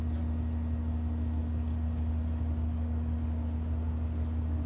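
Steady low drone of marine engines, with a constant humming tone above the deep rumble and no change in level.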